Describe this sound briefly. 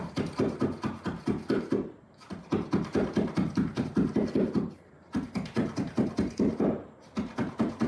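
Carpet being worked along the skirting board by hand with a carpet fitter's tool.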